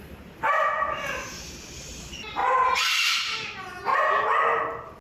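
White cockatoo giving loud, short calls: three bursts about a second or so apart, the last one doubled.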